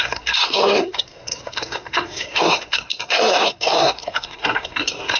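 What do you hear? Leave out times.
Close-miked wet eating of wide, saucy flat noodles: sticky chewing with many small mouth clicks, broken by several louder slurps.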